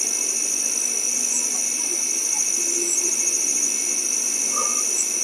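Night chorus of crickets and other insects: a steady high-pitched trilling, with small chirps repeating on top.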